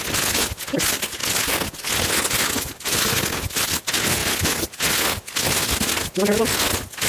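Newspaper being crumpled and stuffed by hand into the gaps around a box inside a cardboard shipping box: a run of paper crinkling and rustling, broken by short pauses.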